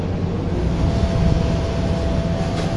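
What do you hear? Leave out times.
Steady machine din of a garment workshop.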